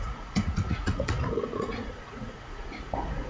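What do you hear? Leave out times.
Computer keyboard keys clicking as a word is typed slowly, one irregularly spaced keystroke at a time.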